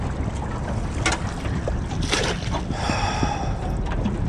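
Crab drop-net rope being hauled in by hand over the side of a small aluminium boat, with water splashing and trickling off the rope, over a low wind rumble on the microphone. A brief squeaky tone comes about three seconds in.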